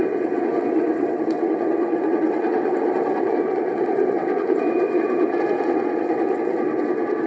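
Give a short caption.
A steady rumble from a Norfolk and Western Class J steam locomotive, No. 603, and its train of cars, heard from a vinyl record played back with faint surface ticks.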